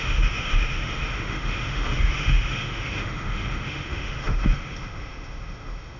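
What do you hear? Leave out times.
Wind buffeting the microphone over a moped's engine running steadily while riding a rough dirt track.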